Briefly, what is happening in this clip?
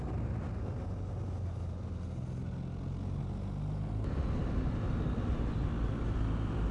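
BMW R 1250 GS boxer-twin engine under way through mountain bends.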